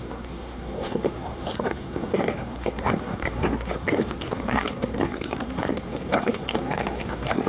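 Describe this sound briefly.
Close-miked chewing of soft, sticky mochi: irregular wet mouth clicks, smacks and squelches.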